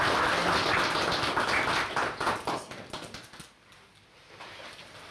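A small group of people clapping, which dies away about two and a half seconds in.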